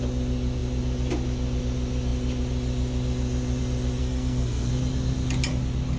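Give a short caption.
Semi truck's diesel engine idling steadily.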